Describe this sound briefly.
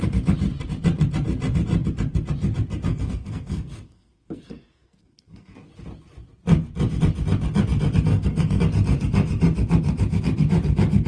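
Hand pad saw cutting through plasterboard with quick rasping strokes.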